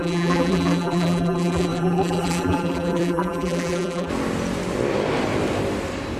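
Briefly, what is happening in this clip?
City transit bus idling at a stop with a steady hum.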